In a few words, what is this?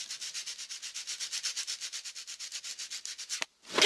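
scratching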